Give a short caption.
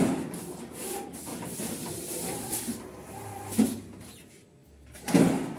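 WIRESTAR PB-580S automatic calendar punching and wire-binding machine running through its work cycles.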